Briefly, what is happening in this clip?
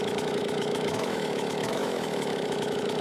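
A 1970s Stihl S10 two-stroke chainsaw running steadily on the bench while its carburettor is being tuned, its idle screw turned up half a turn to keep it from dying for lack of fuel.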